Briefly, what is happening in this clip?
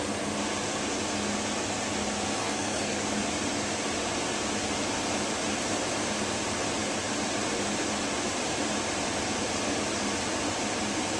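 Blower door fan running steadily at constant speed with its ring A flow ring fitted, depressurizing the house during a five-point blower door test: an even rush of air with a steady low hum.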